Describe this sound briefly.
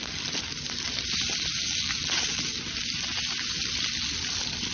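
Chicken pieces sizzling on aluminium foil over a charcoal fire, a steady hiss with a few faint ticks.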